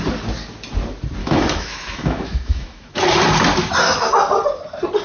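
Children play-fighting with sweatshirts: a string of soft thumps and knocks from bodies, feet and flung fabric. About two and a half seconds in comes a rushing swish.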